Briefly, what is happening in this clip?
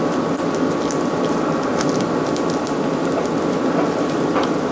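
A basting brush dabbing a thick soybean-based sauce onto a slab of seitan: faint wet squishing and small scattered clicks over steady background noise with a faint constant tone.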